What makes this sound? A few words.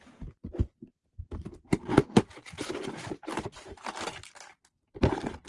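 plastic bag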